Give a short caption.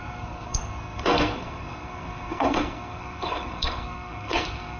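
Metal knocks and clinks as a hand rummages through the chips and offcuts in a horizontal band saw's tray, about six separate sharp knocks.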